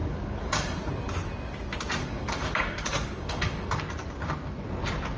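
Irregular light clicks and taps, a few a second, as a sliding door's hanging roller is handled and adjusted at its threaded stem under the aluminium track. Two sharper clicks stand out, a little over half a second in and a little past two and a half seconds in.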